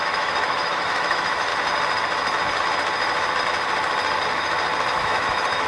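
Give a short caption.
Metal lathe running with a tool taking a facing cut across an aluminium workpiece: a steady machining sound with a few high whining tones, as the face is cut down until it cleans up.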